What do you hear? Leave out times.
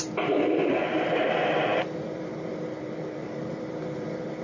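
A single sharp click from the Stryker SR-955HP radio's controls.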